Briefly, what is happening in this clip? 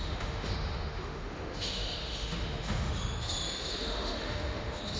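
Basketballs bouncing on a hardwood court in a large gym, with repeated sharp bounces and players' voices calling out during play.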